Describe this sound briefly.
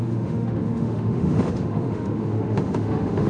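Medium-size diesel route bus running, heard from inside the cabin: engine note and road noise that shift in pitch as the bus drives.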